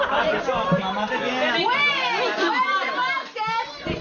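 Chatter of a room full of children and adults talking over one another, with high children's voices calling out in the middle.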